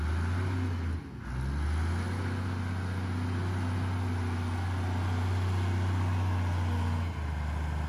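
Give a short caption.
John Deere wheel loader's diesel engine working, revving up and down several times.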